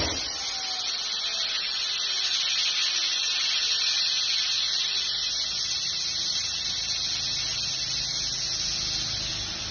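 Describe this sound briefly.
Compressed air hissing out of the Milton filter's open drain valve as it purges condensed water into a cup.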